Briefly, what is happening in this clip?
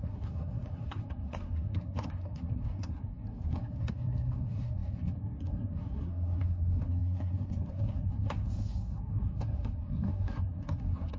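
Steady low rumble inside a car cabin, with scattered light clicks and scrapes of an eating utensil as someone eats.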